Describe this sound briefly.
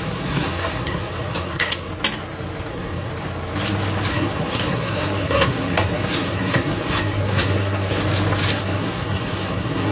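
Tongs stirring and turning vegetables in a simmering cream sauce in a frying pan, with irregular taps and scrapes against the pan over a steady sizzle. A steady low hum runs underneath.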